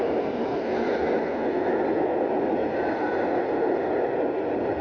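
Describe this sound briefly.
Passenger train of blue-and-white coaches running past at speed, a loud steady rush of wheels on rails.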